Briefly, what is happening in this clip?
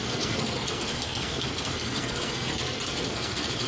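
Automatic silk-reeling machine running, a steady mechanical noise with faint rapid ticking as it unwinds silk from cocoons soaking in its water basins.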